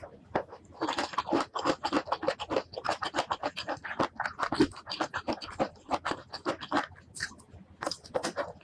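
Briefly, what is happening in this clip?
Close-miked ASMR chewing of boneless chicken feet: continuous wet, sticky mouth sounds, a fast run of clicks and crackles broken by a few short pauses between bites.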